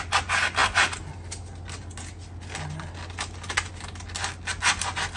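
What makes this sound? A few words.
sandpaper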